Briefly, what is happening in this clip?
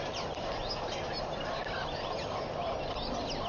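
Wild birds calling.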